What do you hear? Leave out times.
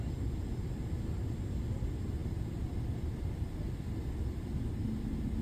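Steady low rumble of a jet airliner's engines and airframe heard inside the passenger cabin.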